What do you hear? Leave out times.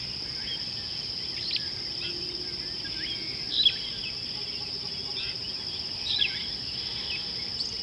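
Outdoor bush ambience: insects trilling in a steady, unbroken high band, with many short bird chirps and calls scattered over it.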